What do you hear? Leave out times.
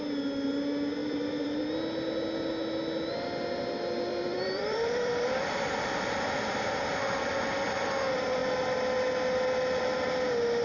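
Freewing F-22 RC jet's electric ducted fan whining steadily over a hiss, heard from its onboard camera.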